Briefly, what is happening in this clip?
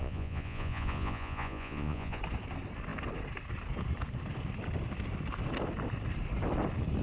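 Whyte G-170 mountain bike riding fast down a dirt singletrack: steady wind rush on the action camera's microphone, with tyres rolling over dirt and the bike rattling and knocking over bumps.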